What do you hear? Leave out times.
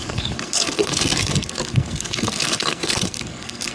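Birds feeding on scattered food: an irregular patter of pecking taps on a hard surface, with a few louder dull bumps.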